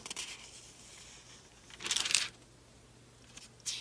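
Thin Bible-paper pages being turned, faint papery rustles and ticks with one louder page-turn swish about two seconds in.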